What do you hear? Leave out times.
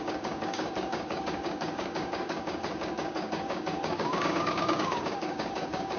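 Computerized single-needle embroidery machine stitching a test design: a steady, fast needle rhythm with the hoop carriage stepping the fabric, running smoothly.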